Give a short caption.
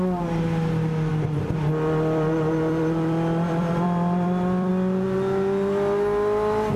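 Renault Clio Cup X85 race car's 2.0-litre four-cylinder engine under hard acceleration, heard from inside the stripped cabin.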